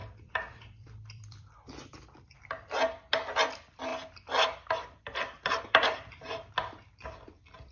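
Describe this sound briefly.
Metal spoon scraping and tapping on a wooden cutting board in rapid runs of short strokes, gathering up spilled rice grains. Later come a few separate, louder scrapes and clatters.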